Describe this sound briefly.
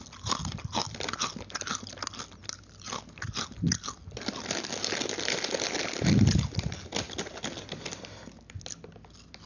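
Close-up crunching and chewing of crisp potato chips, bite after bite in bouts with short pauses between them.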